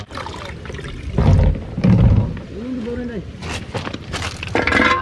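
Rocks and coral rubble knocking and clinking as they are handled and set down, with two loud knocks about one and a half seconds in. A person's voice is heard in between.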